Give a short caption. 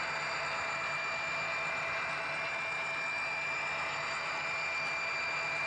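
HO scale model train running along the track, heard from a camera riding on it: a steady rolling, whirring noise with a constant high whine.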